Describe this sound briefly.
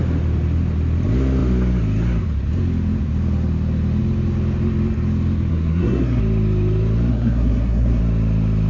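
Honda CB1000R inline-four engine running at low revs.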